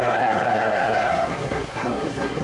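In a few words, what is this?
steam whistle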